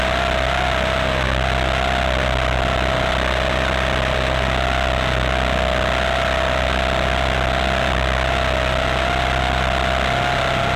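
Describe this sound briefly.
RC model helicopter's motor and rotor running steadily, heard very loud and close from a camera mounted on the helicopter: a constant high whine that wavers slightly in pitch, over a rushing noise.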